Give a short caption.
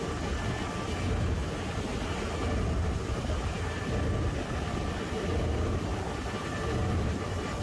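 Automatic car wash machinery running: a steady, loud roar with a faint constant whine on top, heard from inside the vehicle in the wash bay.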